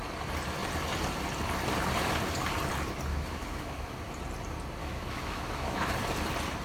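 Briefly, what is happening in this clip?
Hurricane-force wind and driving rain blowing steadily.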